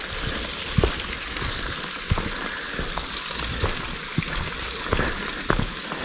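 Footsteps of hikers on a trail, with irregular crunches and crackles underfoot.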